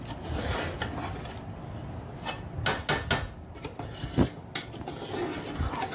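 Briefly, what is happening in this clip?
Metal spoon scraping and clinking against an aluminium pot as fish pieces are turned through thick masala, in irregular clinks and scrapes with a couple of dull low knocks.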